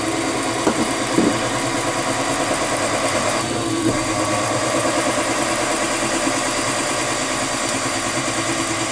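Milling machine spindle running steadily as a counterbore cutter is fed into an aluminium pulley, with two light clicks about half a second in.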